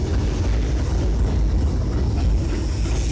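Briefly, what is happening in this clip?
Subway train running into an elevated station on the near track.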